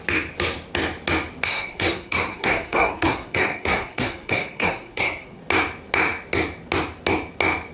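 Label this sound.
rolling pin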